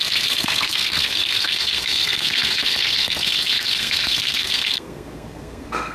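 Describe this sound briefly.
Soy meat deep-frying in hot oil.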